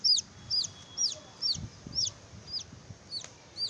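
Young chick peeping loudly and steadily, about two high-pitched peeps a second, each a quick note that falls away at its end. The peeping stops near the end.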